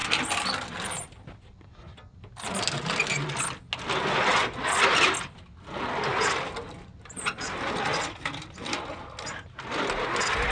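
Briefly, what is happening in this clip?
A hand-held forming tool worked along the edge of a black standing seam steel roof panel: repeated bursts of metal scraping and rattling with short pauses between them.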